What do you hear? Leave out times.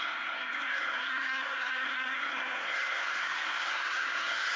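Racing motorcycle engine at high revs, heard from onboard the bike, with wind rush.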